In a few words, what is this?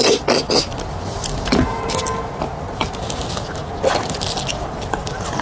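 slurping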